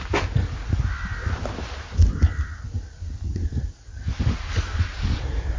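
A bird calling faintly twice, about half a second in and again around two seconds in, over a low rumble and a single knock from the phone being carried.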